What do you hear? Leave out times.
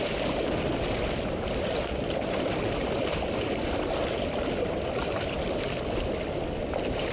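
A hiker wading shin-deep across Havasu Creek: fast water rushing and splashing around the legs with each step.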